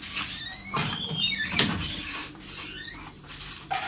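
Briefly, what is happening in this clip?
Knocks, clicks and rubbing noises of someone moving about a small room and handling things.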